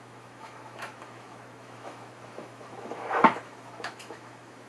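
Light clicks and taps from hands handling parts of an IMSAI 8080 computer's front panel and chassis during reassembly, with one louder knock about three and a half seconds in. A faint steady low hum runs underneath.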